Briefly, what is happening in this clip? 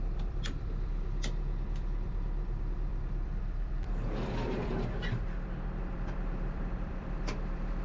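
HEPCO backhoe loader's diesel engine running steadily, heard from inside the cab while the backhoe hydraulics are worked with the control levers.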